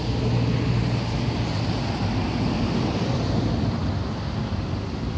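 Steady rushing road and wind noise from a moving vehicle travelling on a wet road, with a low engine hum most noticeable early on.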